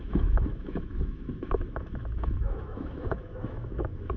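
Low rumbling noise on a body-worn camera's microphone as the wearer moves across an airsoft field, with scattered sharp clicks and ticks that come at no steady rhythm.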